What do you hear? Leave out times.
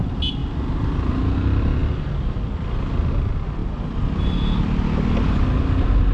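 Riding a motorcycle through city traffic: a steady rumble of engine and road noise, with wind on the microphone and other vehicles passing.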